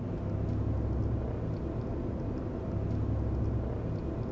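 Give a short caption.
A steady low rumble with a light hiss over it, starting abruptly.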